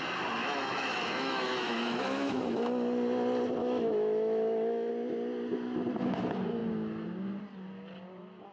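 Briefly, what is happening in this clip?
Renault Clio Williams Group A rally cars' 2.0-litre four-cylinder engines at full throttle, the pitch repeatedly climbing and dropping through gear changes and lifts. There are three runs: the first builds to loud and fades.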